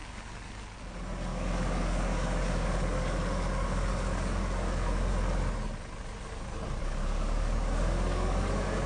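JCB backhoe loader's diesel engine running, steady at first and then revving up about a second in as the machine works through soft mud; the revs drop briefly about six seconds in and rise again.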